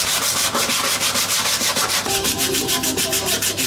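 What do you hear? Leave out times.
Hand sanding a beech wooden spoon with 100-grit abrasive.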